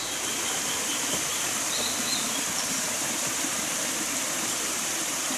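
Mountain stream rushing steadily: an even, unbroken hiss of running water.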